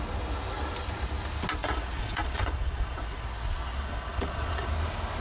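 A few sharp plastic clicks as a CB radio and its handset are handled, the loudest about one and a half seconds in, over a steady low rumble inside a truck cab.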